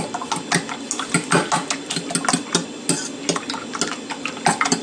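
Metal fork beating an egg and cream mixture in a glass dish, clicking and scraping against the glass in quick, irregular strokes, several a second.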